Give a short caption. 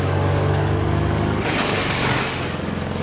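Heavy machinery at work: a grapple-saw crane rig's engine revving up and down again and again.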